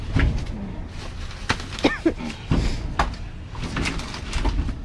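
Trash being rummaged through in a dumpster: a scattered series of knocks, clunks and rustles as junk is moved about, with a short squeak about two seconds in, over a low rumble.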